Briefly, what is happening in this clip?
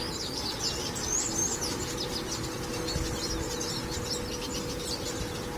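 Hooded siskin singing: long runs of fast, twittering, trilled notes in several bouts.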